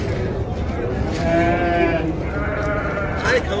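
A sheep bleating in the background, one long wavering call starting about a second in, followed by a fainter call.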